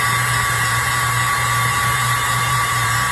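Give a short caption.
Steady whir and hum of a small electric motor running throughout.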